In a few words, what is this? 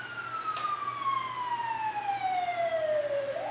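whistling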